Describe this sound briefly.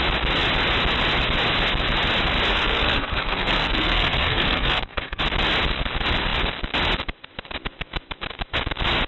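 Loud static hiss on the audio channel of an analog FPV video receiver while the quadcopter's video link is lost.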